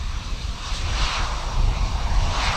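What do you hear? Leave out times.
Jet engines of a Batik Air Airbus A320 running on the runway.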